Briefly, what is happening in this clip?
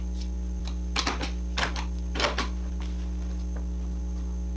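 Steady electrical mains hum.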